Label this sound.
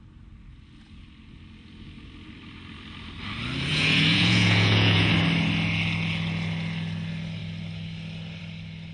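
light aircraft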